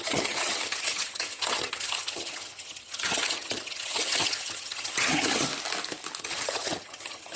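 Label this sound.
plastic packaging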